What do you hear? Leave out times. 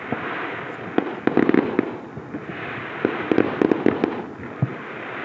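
Fireworks display.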